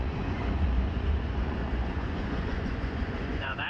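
Loaded autorack freight cars rolling past close by: a steady rumble of steel wheels on rail, heavy in the low end.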